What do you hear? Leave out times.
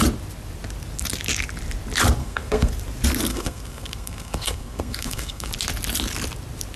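Thick DIY clay slime being pressed, folded and squeezed by fingers, giving off irregular sharp pops and clicks from trapped air.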